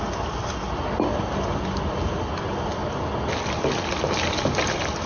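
Pasta water poured from a cup into a stainless-steel pan of spaghetti, then metal tongs tossing the pasta in the pan. A single sharp clink comes about a second in, and lighter clicks of the tongs against the pan come near the end.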